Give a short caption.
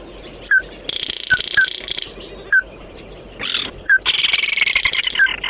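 Ruddy-breasted crake calling.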